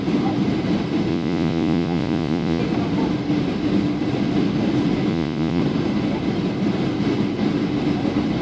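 Steady in-flight cabin noise of a Boeing 737-800 at low altitude: its CFM56 jet engine and the rush of air past the fuselage, a constant loud rushing with a low steady hum underneath.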